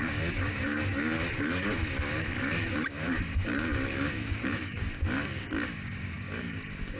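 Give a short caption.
KTM 250 dirt bike engine heard up close from the bike itself, revving up and down repeatedly as the throttle is worked along a rough trail, with knocks and rattles from the bike over the bumps.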